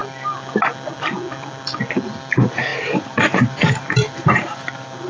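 Close-up eating sounds of rice and fish curry eaten by hand: wet mouth smacks and chewing clicks with fingers squishing rice on steel plates, sparse at first and coming thick and fast from about halfway, over a faint steady electrical hum.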